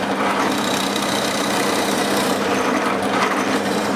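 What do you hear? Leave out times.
Drill press running, with a Forstner bit boring into pine to clear the waste from a bridle joint: a steady motor hum under the noise of the cut. For the first moment a bandsaw is running.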